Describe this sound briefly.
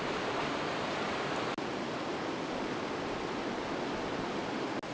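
Rushing mountain stream tumbling over rocks, a steady noise of white water.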